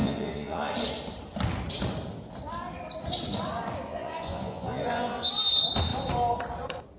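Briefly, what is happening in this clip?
A basketball bouncing on a hardwood gym floor as it is dribbled during a game. Voices from players and spectators echo in the hall.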